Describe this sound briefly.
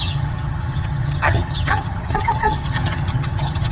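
Outdoor ambience.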